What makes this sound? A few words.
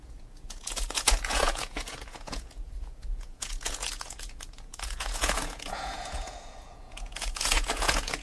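foil wrapper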